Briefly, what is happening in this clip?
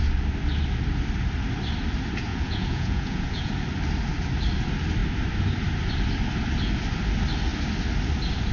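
City street ambience: a steady low traffic rumble.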